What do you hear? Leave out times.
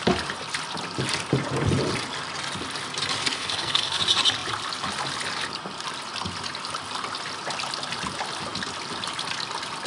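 Hot water running steadily and splashing over a deer skull as it is rinsed clean.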